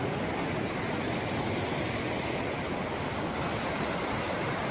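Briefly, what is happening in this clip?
Fast creek rushing over rocks in whitewater rapids: a steady, unbroken rush of water.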